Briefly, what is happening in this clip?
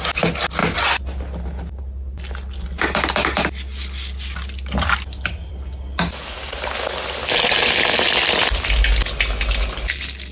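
Close-miked food-preparation sounds.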